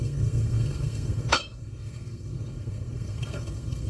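Coconut milk being poured, then a single sharp clink of a dish about one and a half seconds in, after which the pouring stops.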